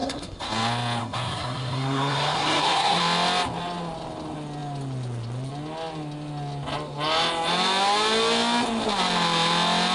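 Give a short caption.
Rally car engine heard from inside the cabin at full attack, its revs climbing hard and falling away over and over through gear changes and lifts for corners.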